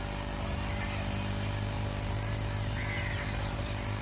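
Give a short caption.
A steady low hum throughout.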